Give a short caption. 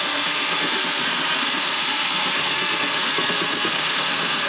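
Cordless drill running at a steady speed as the drive of a homemade wooden lathe, turning a wooden wand blank.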